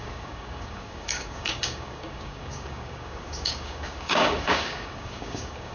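Scattered sharp clicks and knocks of a hand tool and the parts of a small bench metal lathe being handled and adjusted, with the lathe not running. The loudest knock comes about four seconds in, with a smaller one just after.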